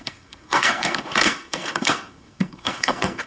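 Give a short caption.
Hard plastic VHS clamshell cases and cassettes being handled: several bursts of clattering, sharp clicks and scraping, with quiet gaps between.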